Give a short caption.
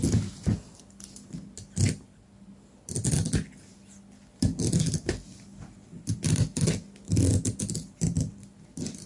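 A fountain pen clicking and rattling against a spiral-bound notebook as a cat bats at it with its paw. The light taps come in uneven clusters with short pauses between them, over a faint steady hum.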